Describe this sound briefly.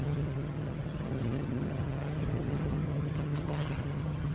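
Off-road truck engine running as the vehicle drives over rough ground.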